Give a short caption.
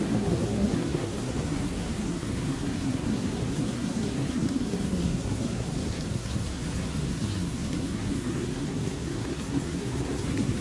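Heavy rain pouring down steadily, with a deep rumble underneath that slowly swells and fades.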